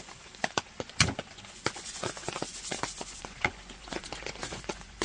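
Salt grinder being worked over raw catfish fillets: a run of irregular dry clicks and ticks, one louder click about a second in.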